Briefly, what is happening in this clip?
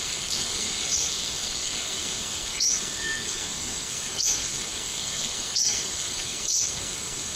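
Forest ambience: a steady high insect drone.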